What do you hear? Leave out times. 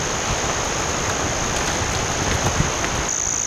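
Night insects keep up a steady, high-pitched chorus over an even rushing hiss.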